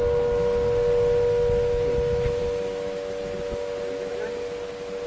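Ramadan iftar siren sounding a steady, level tone that neither rises nor falls, signalling the time to break the fast. A low rumble under it stops about two and a half seconds in.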